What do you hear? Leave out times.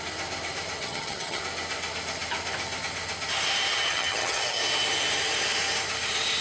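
Woodfast three-phase bandsaw running.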